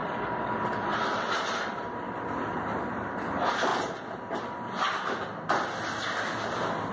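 Corrugated metal roofing sheet being lifted and slid across the roof, with a few sharp metallic clanks and scrapes about three and a half to five and a half seconds in, over steady road-traffic noise.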